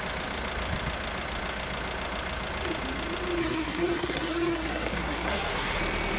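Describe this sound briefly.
South Western Railway Class 159 diesel multiple unit passing over a level crossing.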